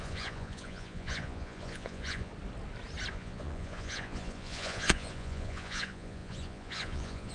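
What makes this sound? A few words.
boat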